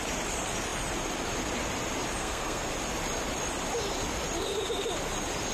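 Steady rushing of a shallow river flowing over stones.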